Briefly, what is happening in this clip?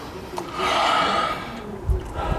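A man taking deep, noisy breaths in and out. There are about four breaths.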